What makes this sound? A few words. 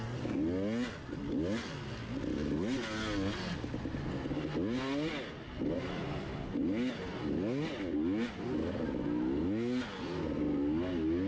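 motorcycle engine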